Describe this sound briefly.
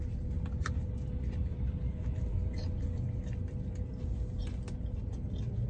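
Steady low rumble inside a car's cabin, with a steady hum and scattered faint clicks from chewing a burger.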